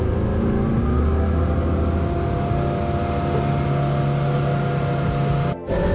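A 21-foot Sea Fox center-console boat's outboard engine running under way, a steady drone under a rush of wind and water. The sound cuts out for a moment near the end, then goes on.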